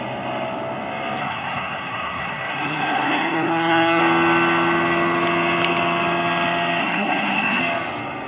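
Mariner 40 HP two-cylinder outboard motor running at speed on a jon boat, a steady engine tone that grows louder through the middle and drops off near the end.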